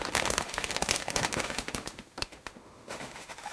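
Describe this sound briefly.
Plastic bag of shredded coconut flakes crinkling and rustling as it is handled and tipped.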